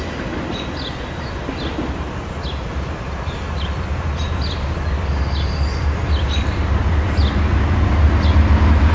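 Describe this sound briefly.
N scale model grain train running past close by.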